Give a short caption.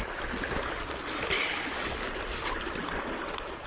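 Water lapping and splashing against a kayak's hull with some wind, and a few short sharp clicks of gear being handled.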